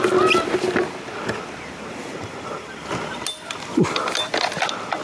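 A quiet lull, then a quick run of sharp clicks and taps over the last two seconds, like handling noise on gear or a rifle.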